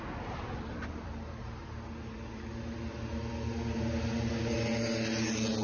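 A car approaching along the street and passing close by, its engine hum and tyre noise growing louder to a peak about five seconds in.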